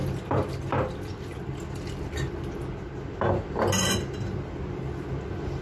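Spoon and bowls clinking while curds are handled: two sharp knocks within the first second, then another knock and a brief scraping clatter about three and a half seconds in.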